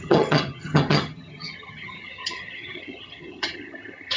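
Removable countertop sink-cover piece handled over a stainless steel sink, with four sharp knocks in the first second and a half, then quieter handling sounds and a few short scuffs near the end.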